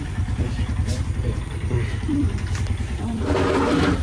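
A low, steady motor drone with an even pulse, under faint talk; a voice speaks louder near the end.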